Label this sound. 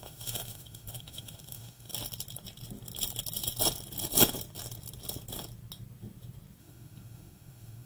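card pack wrapper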